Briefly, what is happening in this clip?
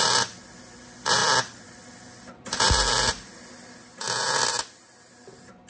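MIG welder stitch-welding a patch panel into rusted sheet metal.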